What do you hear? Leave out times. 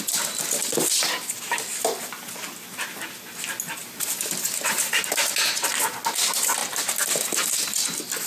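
Siberian husky puppy and another dog play-wrestling.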